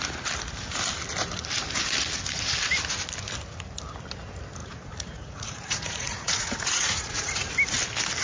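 Dry fallen leaves rustling and crackling under a baby emu chick's feet and the handler's hand, in scattered bursts that are loudest about seven seconds in. Two faint, short high chirps are heard.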